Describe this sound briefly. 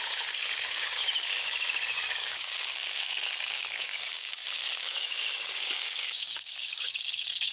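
Whole pointed gourds (potol) sizzling as they fry in hot oil in a steel wok, with occasional clinks of a steel spatula against the wok and plate as they are turned and lifted out.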